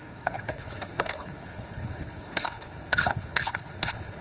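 A metal spoon and lid clinking against a metal pot of cooked rice as it is stirred: a string of short, sharp clicks, most of them in the second half, over a low steady background hum.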